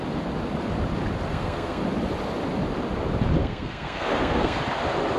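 Rough sea surf washing and breaking over the boulders and concrete tetrapods of a breakwater, with strong wind blowing across the microphone. The surf grows louder near the end.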